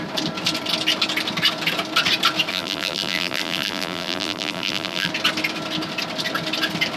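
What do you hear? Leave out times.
A motorised treadmill runs with a steady hum while a Jack Russell terrier trots on the belt, its claws clicking and pattering rapidly.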